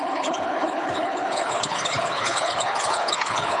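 Basketball being dribbled on a hardwood court, its bounces heard over a steady arena crowd murmur.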